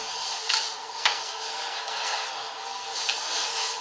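Cloth rustling with a few faint scattered clicks and knocks as a man pulls on his socks sitting on a bed, over a faint steady hum.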